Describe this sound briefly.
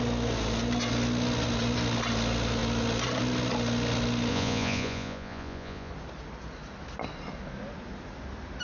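Kubota KX008 micro excavator's small diesel engine running steadily.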